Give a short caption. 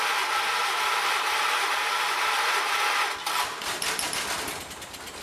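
John Deere 212 lawn tractor's Kohler single-cylinder engine starting up abruptly and running loud and steady.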